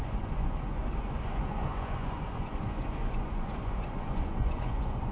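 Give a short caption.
Steady low rumble of road and engine noise inside a moving car, picked up by a windshield dash cam's microphone.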